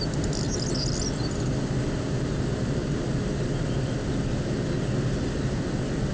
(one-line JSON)
{"title": "Green Ln, Malton, UK - bee hives ...", "date": "2020-06-26 06:45:00", "description": "bee hives ... dpa 4060s clipped to bag to Zoom H5 ... details as above ... as was leaving a sprayer arrived and doused the beans with whatever dressing it was spraying ... no idea what effect would have on the bees or hives ..?", "latitude": "54.13", "longitude": "-0.56", "altitude": "105", "timezone": "Europe/London"}